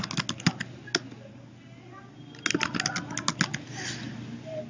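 Typing on a computer keyboard: a quick run of keystrokes, a pause of about a second and a half, then a second run of keystrokes.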